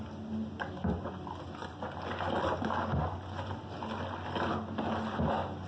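Foamy homemade liquid laundry soap sloshing and splashing as a plastic jug scoops it up and pours it back into the bowl to mix it, with a few dull knocks of the jug against the bowl, the loudest as it first dips in.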